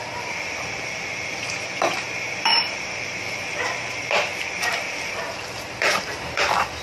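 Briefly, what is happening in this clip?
A hand mixing wheat-flour batter in a plastic bowl.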